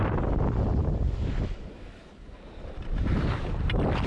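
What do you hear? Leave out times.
Wind buffeting the microphone of a skier's camera as he skis downhill, with the hiss of skis scraping through snow on each turn.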